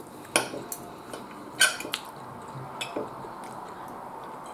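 Knife and fork clinking against a plate while a meat patty is cut, a few separate sharp clinks about a second apart, one ringing briefly.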